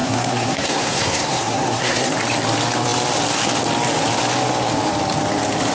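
A mass of wild honeybees buzzing around their open comb, a dense, wavering drone of many wingbeats, the colony stirred up by smoke. Scattered rustles of leaves and handling are heard over it.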